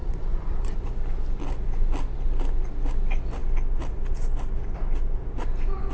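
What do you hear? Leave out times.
Close-up chewing of crunchy stir-fried cabbage and rice: irregular crisp crunches and clicks. A steady low hum runs underneath.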